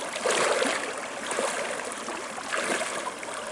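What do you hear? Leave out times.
Shallow river running steadily over rocks, with splashing from wading feet and hands in the water.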